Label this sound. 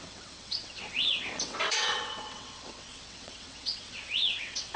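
bird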